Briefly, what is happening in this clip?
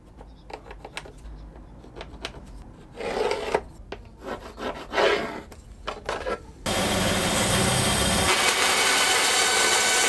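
Light pencil scratching on a Kydex sheet with a few louder strokes.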